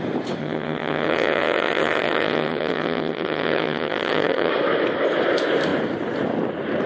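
Jet engines of a formation of nine aerobatic jets flying past overhead: a steady rushing jet noise that swells about half a second in and holds.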